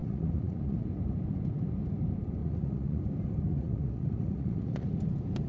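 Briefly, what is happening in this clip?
Steady low roar of an Airbus A320's jet engines and rushing air heard inside the passenger cabin during the climb after takeoff.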